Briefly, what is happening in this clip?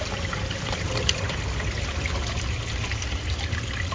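Water trickling steadily, with a G-scale model locomotive's motor and wheels running along the garden track.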